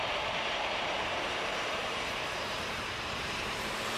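Steady jet engine noise from an Airbus A320neo airliner with CFM LEAP-1A engines, an even roar with no change in pitch.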